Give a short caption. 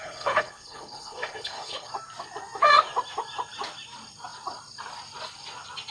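A shed full of caged ready-to-lay pullets clucking and calling over a steady high hiss.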